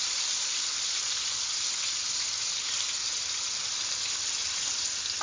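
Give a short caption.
Two marinated whole pomfret shallow-frying in hot mustard oil, giving a steady, even sizzle.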